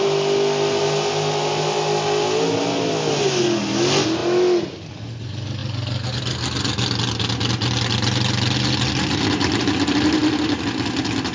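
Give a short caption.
A drag car's engine running at steady high revs on its run.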